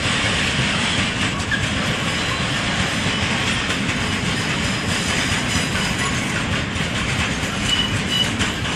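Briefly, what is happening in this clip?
Freight train of loaded open-top wagons rolling past behind an electric locomotive: a steady, loud rumble and clatter of wheels on the rails.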